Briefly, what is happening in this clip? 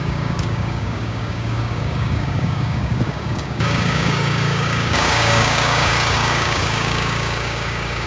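A steady low engine drone.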